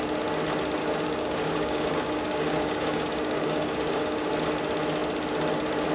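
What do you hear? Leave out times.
Home-movie film projector running: a steady mechanical whirr and even, rapid clatter of the film transport, with a constant hum.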